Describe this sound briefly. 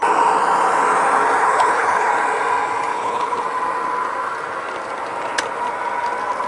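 HO-scale model train running on layout track: the coaches' wheels rolling over the rails with a steady whine from the train.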